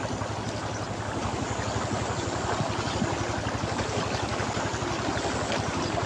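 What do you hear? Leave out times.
Steady rushing of water churning through shallows at a muddy bank.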